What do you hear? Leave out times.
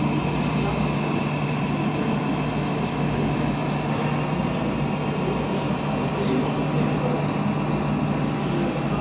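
Steady hall background: a constant low hum under a busy murmur of distant voices, with no distinct events standing out.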